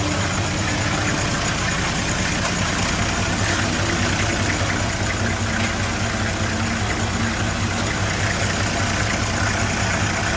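Toyota Coaster bus engine running steadily.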